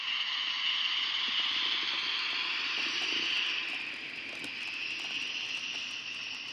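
Model train running past: the BB 67601 diesel locomotive's motor and the wheels of the tank wagons rolling along the track, a steady high rushing hiss with faint clicks. It is loudest as the locomotive goes by and eases off about halfway through as the wagons follow.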